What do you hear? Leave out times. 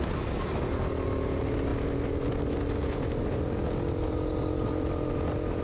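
Go-kart motor running from on board the kart, its pitch climbing and dropping again and again as the kart speeds up along straights and slows for corners.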